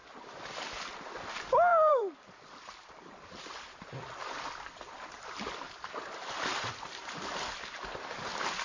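Legs wading through knee-deep swamp floodwater, a steady sloshing and splashing with each stride. About two seconds in, one loud, short whooping call rises then falls.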